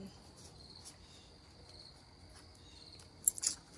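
A cricket chirping in a steady, high, pulsing trill, faint in the background. A sharp click about three and a half seconds in, with a couple of softer clicks just after.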